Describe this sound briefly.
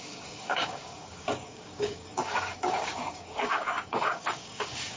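A pot lid and a plastic spoon knocking and scraping against an aluminium saucepan as chopped onions are stirred: irregular light clicks.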